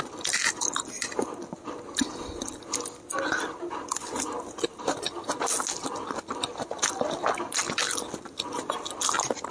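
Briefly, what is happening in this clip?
Close-miked chewing of a mouthful of chow mein noodles.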